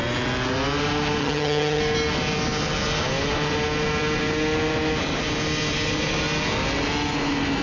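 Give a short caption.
Two-stroke scooter engine pulling away hard.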